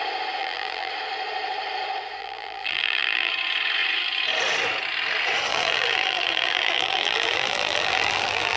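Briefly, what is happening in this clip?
Heng Long Tiger I 1:16 RC tank driving: a continuous rasping, rattling run of its electric drive, metal gearboxes and tracks, mixed with the engine noise of its built-in sound module.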